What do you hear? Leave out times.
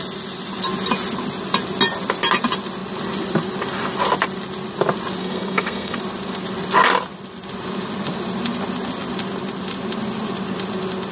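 Tomato wedges sizzling in a hot frying pan, with a metal spatula scraping and clicking against the pan as they are stirred and turned.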